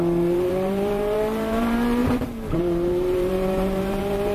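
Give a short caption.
Turbocharged Honda Prelude engine heard from inside the car, pulling hard down a drag strip.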